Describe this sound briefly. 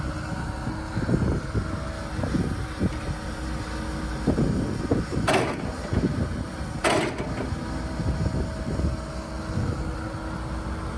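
Hitachi ZX75US-3 excavator's diesel engine running steadily under load as it digs and lifts soil with its hydraulics.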